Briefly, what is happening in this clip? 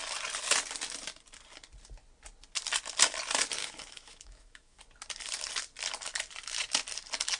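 Foil trading-card packs being crinkled and torn open.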